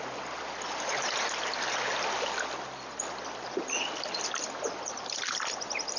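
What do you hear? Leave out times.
Fast-flowing floodwater rushing steadily over a flooded riverside meadow.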